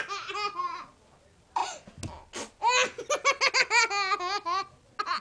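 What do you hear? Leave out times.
A toddler laughing hard in two long bouts of quick, high-pitched belly laughs.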